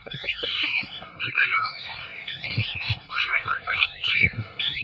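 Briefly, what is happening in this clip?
Parakeets chirping.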